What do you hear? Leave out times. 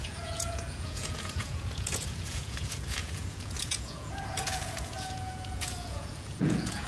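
Roosters crowing several times.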